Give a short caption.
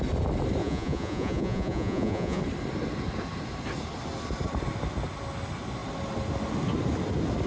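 Diesel excavators and a dumper truck working, a steady engine rumble with louder swells.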